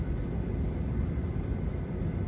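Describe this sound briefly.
Steady low rumble of an airliner's engines heard from inside the cabin.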